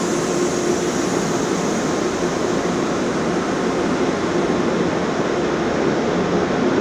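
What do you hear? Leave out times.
NJ Transit commuter train cars rolling past along a covered station platform: a steady rumble of wheels on rails.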